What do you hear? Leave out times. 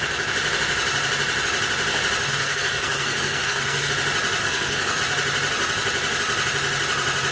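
Starter cranking a 6.0-litre Powerstroke V8 turbo-diesel, turning it over steadily at about 180 rpm without it firing: a crank-no-start. The mechanic wonders whether chafed number 4 injector wiring is holding that injector open and leaking high-pressure oil.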